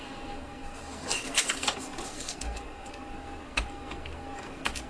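Computer keyboard key presses: scattered sharp clicks at an irregular pace, several close together about one and a half seconds in and a few more near the end. A faint steady high tone runs underneath.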